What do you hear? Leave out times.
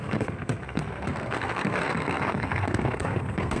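Fireworks display going off in a dense, unbroken barrage: many bangs and crackles in quick succession.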